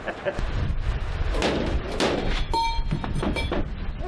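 Two sharp hammer blows, about half a second apart, on a metal grommet-setting die used for setting brass grommets in sail cloth. A brief metallic ring and a few lighter knocks follow, over a low rumble.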